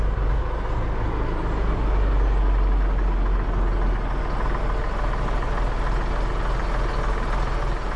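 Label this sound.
bus engine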